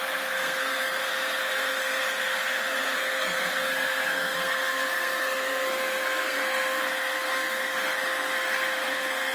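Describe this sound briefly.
Router on a home-built CNC mill spinning and cutting inch-thick foam, with a shop vac running alongside for dust extraction.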